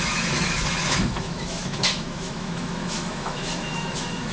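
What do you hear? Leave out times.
GTL8 tram heard from on board while running.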